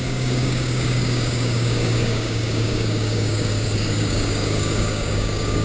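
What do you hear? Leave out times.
A 1980 Yamaha XS1100 Special's 1100cc inline-four running under way on the road, heard from the rider's position with wind noise.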